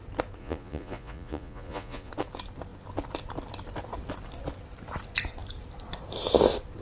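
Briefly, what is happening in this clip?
Close-up mukbang eating sounds of bakso meatball noodle soup.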